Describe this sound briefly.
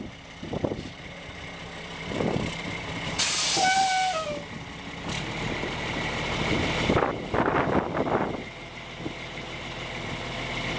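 2006 Mack Granite plow truck's diesel engine running steadily.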